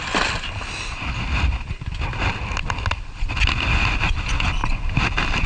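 Fishing boat's engine running with a steady low rumble, and a few sharp knocks and clicks from gear being handled about two and a half to three and a half seconds in.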